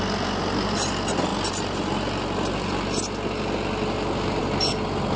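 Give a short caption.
Heavy diesel engine of earthmoving machinery running steadily.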